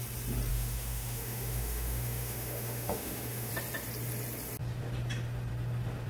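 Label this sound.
water tap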